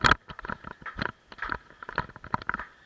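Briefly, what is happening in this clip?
Bicycle rattling and clattering as it rolls down stone steps and over cobbles: a dense, irregular stream of knocks from the bike and its mounted camera, with a few sharper cracks standing out.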